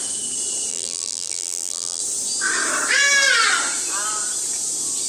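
Hadada ibis giving one loud call about a second long, about three seconds in, over a steady high-pitched insect drone.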